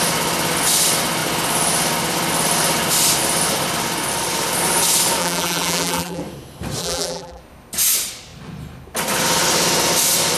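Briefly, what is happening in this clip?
Wilcom AutoTuft robotic tufting machine running steadily, its tufting head punching yarn into the backing cloth in a rapid mechanical clatter.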